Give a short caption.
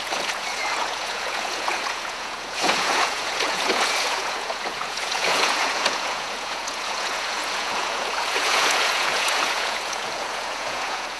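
Wind and choppy water on an open lake.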